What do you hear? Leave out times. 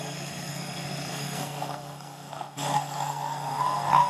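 Small Craftsman (Sherline-built) benchtop precision lathe running, its motor whining steadily as the tool turns a metal bar.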